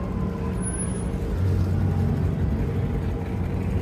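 Street traffic noise, with a vehicle engine running steadily as a low hum.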